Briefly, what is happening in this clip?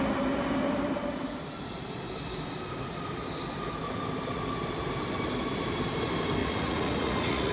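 High-speed electric trains in motion: a steady rumble with several held motor tones.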